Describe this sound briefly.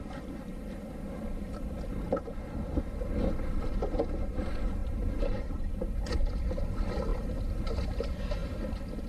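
Wind on the microphone and choppy sea water splashing and lapping against the hull of a small outrigger boat, an uneven run of small splashes over a low rumbling wind noise.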